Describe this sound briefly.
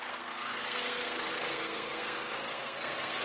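Bushfire burning through eucalypt bush: an uneven rushing noise with crackles, surging as wind buffets the microphone.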